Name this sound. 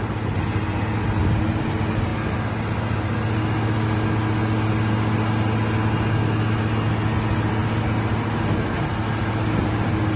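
diesel engine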